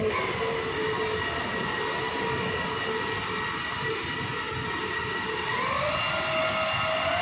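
Electric car polisher with a foam pad running against the paint of a car's hood, a steady motor whine that steps up in pitch about five and a half seconds in and again near the end.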